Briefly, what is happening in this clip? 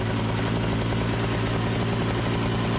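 Craftsman single-stage snowblower's 5 hp Tecumseh engine running.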